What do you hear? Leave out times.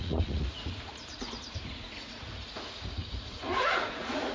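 Birds calling.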